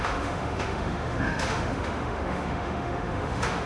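Steady low rumble of ship's machinery in a steel passageway, with four sharp clicks and knocks spread through it, the two loudest about one and a half seconds in and near the end.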